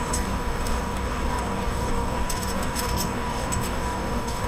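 Light metallic clicks and scrapes of a small steel pick working thin gaskets into place on a pre-combustion chamber in a Yanmar 2GM diesel cylinder head. The clicks cluster a little past the middle.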